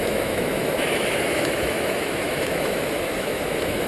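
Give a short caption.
Steady rush of a fast-flowing river running over rapids.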